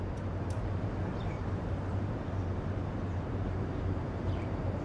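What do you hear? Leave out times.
Steady outdoor city background: a low, even rumble like distant traffic, with a few faint short high chirps over it.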